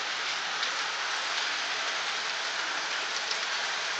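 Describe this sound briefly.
HO scale model train rolling over the track, a steady rushing hiss of wheels on rails with faint scattered clicks, growing a little louder as the train draws near.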